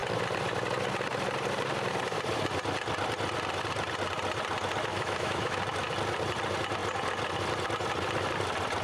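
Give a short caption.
Homemade three-cylinder flathead engine, built from three 5 hp Briggs & Stratton single-cylinder engines chain-linked to fire evenly 1-2-3, running steadily.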